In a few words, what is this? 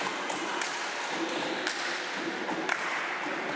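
thuds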